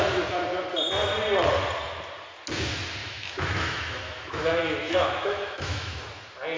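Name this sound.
basketball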